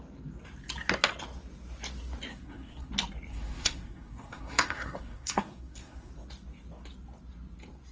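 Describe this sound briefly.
Eating ramen with wooden chopsticks.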